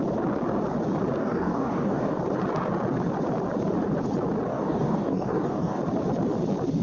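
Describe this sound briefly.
Steady wind rushing over the microphone, loud and unbroken.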